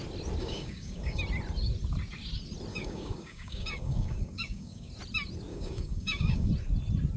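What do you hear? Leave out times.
Small birds chirping repeatedly over a steady low rumble of wind on the microphone.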